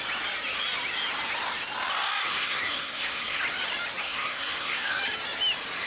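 Many birds singing and calling at once, a busy chorus of short chirps and whistles, over a faint steady high tone. About two seconds in comes one louder, brief noisy burst.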